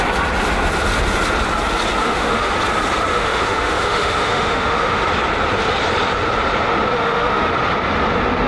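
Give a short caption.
Steam-hauled passenger train passing: LNER Peppercorn A1 Pacific 60163 Tornado and its rake of coaches running by on the rails.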